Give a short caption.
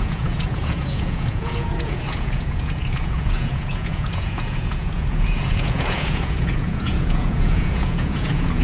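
Cats and kittens eating wet cat food from a plate.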